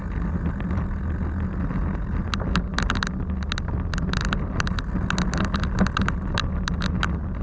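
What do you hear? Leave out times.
A vehicle engine running steadily, with frequent rattling clicks over it.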